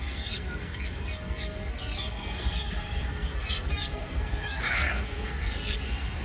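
Birds calling in a run of quick, sharp chirps that sweep up and down in pitch, over a steady low rumble.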